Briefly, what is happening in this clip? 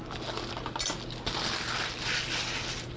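Cardboard box and its packaging being handled: soft rustling and crinkling in short patches.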